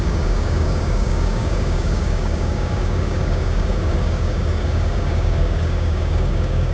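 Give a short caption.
Turbocharged air-cooled VW Beetle flat-four engine running while the car is driven, a steady low drone throughout.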